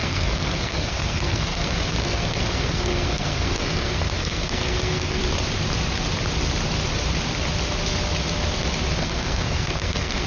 Nod-sur-Seine, France - Sad rain
Walking by the woods in a quite sad place, rain is falling slowly. On this morning, we are absolutely alone in the forests and the fields during hours.
31 July 2017, 11:00